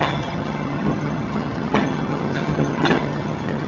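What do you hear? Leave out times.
Towed DR1A diesel multiple unit cars rolling slowly past on jointed track. Their wheels clack irregularly over rail joints and points over a steady rumble, with a few louder screeching knocks from the running gear.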